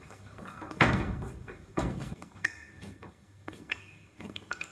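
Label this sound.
door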